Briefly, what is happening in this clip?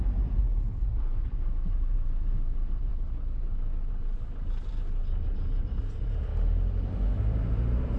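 Engine and road noise inside the cabin of a moving taxi van.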